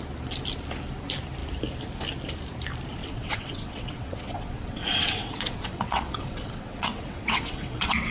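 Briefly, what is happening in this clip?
Close mouth sounds of a person eating noodles, chewing in short, scattered crackles, with light clicks of a metal fork against the plate.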